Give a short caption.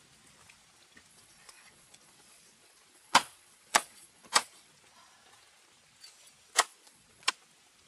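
A blade chopping into wood, struck about twenty times at an uneven pace, sometimes in quick runs of two or three.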